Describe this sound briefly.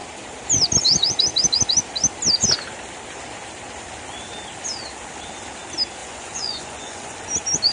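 White-eye (pleci) singing.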